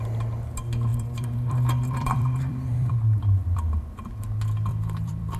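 Light metallic ticks and clicks as a bolt is threaded by hand into a differential cover, turned with a hex bit, over a steady low hum.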